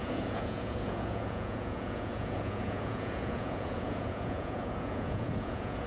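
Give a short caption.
Heavy diesel earth-moving machines (excavators, bulldozers and wheel loaders) running steadily together.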